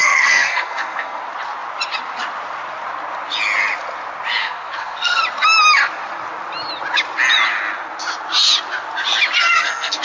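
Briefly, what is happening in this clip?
Seagulls calling: many short calls, several overlapping at once, over a steady background hiss.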